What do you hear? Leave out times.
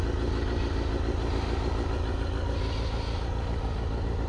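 2001 Suzuki GSX-R1000 K1 inline-four engine with a Yoshimura muffler, idling steadily soon after a cold start while the engine is still cold.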